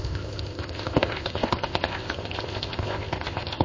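Recirculating nutrient solution falling from a PVC return pipe into a plastic tote reservoir: a steady trickling splash full of small bubbling pops over a faint steady hum. This is the system's normal return flow, and the splash helps aerate the water.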